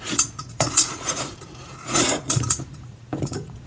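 Kitchen knife cutting softened butter into pieces in a stainless steel mixing bowl: a few sharp clinks of the blade on the metal bowl, with softer scrapes between.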